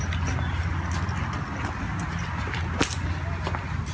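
A toddler's quick, light footsteps on brick pavers: a run of small irregular taps, with one sharper tap about three seconds in, over a steady low rumble.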